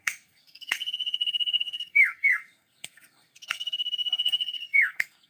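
Common iora (Aegithina tiphia) singing: twice a rapid trill held on one high pitch for about a second, each followed by loud down-slurred whistles, two after the first trill and one after the second. Sharp clicks come now and then between the phrases.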